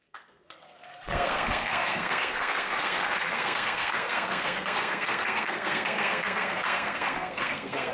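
A few light clicks of the cue and pool balls, then audience applause starting suddenly about a second in and carrying on steadily, with a few voices among it: the crowd applauding a won frame.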